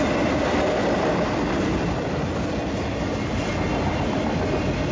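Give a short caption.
Union Pacific manifest freight train's autorack and tank cars rolling past at speed, a steady, continuous rumble of steel wheels on rail with faint steady tones running through it.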